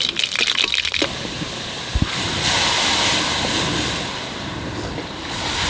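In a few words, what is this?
frying pan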